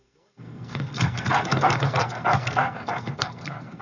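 A dog panting quietly, with quick soft breaths starting about half a second in.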